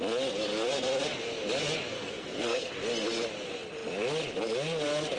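Enduro dirt bike engine revving up and down over and over as the rider works the throttle.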